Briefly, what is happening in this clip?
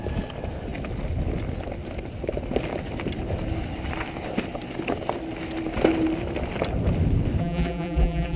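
Mountain bike descending a dirt singletrack: tyres rolling on dirt under a continuous rumble, with many sharp knocks and rattles from the bike over roots and rocks. A steady hum comes and goes.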